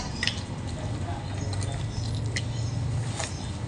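Small knife scraping and clicking on a carp being cleaned by hand: a few short, scattered ticks and scratches over a low steady hum.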